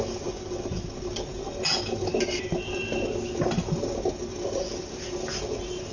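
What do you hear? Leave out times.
Metal spoon clinking and scraping against a stainless steel pot as dumplings are put into the milk and stirred: a scatter of light clinks.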